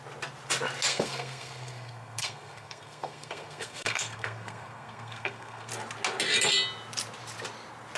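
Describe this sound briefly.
Scattered metallic clicks and knocks of hand tools on an engine as a socket and torque angle gauge are worked on a cylinder head bolt.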